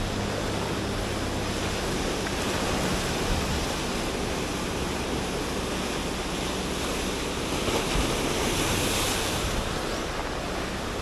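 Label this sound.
ocean waves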